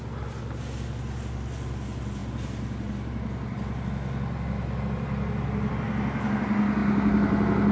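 A steady low mechanical hum that grows louder over the last few seconds, with a rushing noise building under it.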